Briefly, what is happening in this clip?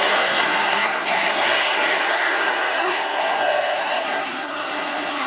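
Reciprocating saw cutting through the car's sheet-metal floor structure.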